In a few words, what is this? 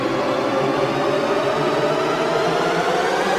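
sound effect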